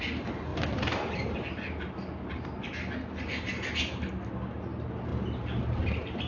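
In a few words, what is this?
canary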